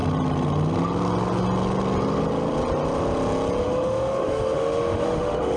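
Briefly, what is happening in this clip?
Hot rod engine with twin carburetors making a drag strip pass.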